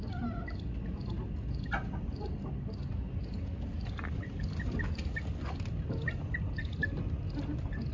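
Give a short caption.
A flock of chickens clucking softly now and then in short calls.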